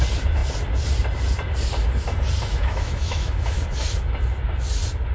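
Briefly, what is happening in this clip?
Long freight train on the LHS broad-gauge line passing at a distance, with a steady low rumble and its wagon wheels clacking in a regular rhythm.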